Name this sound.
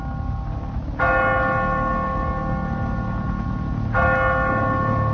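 bell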